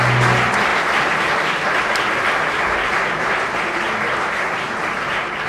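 Audience applauding, slowly dying down toward the end.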